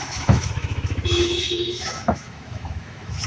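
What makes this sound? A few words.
vehicle engine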